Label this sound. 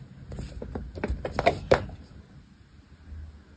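kitten paws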